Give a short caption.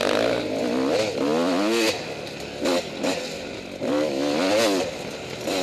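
Two-stroke dirt bike engine revving up and falling back over and over as it is ridden hard along a rough trail, with clatter and knocks from the bike over bumps.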